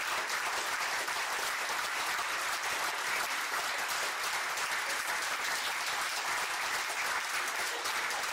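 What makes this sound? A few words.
applause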